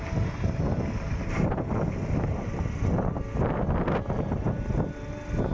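Motorcycle on the move, its engine running steadily under heavy wind buffeting on the microphone.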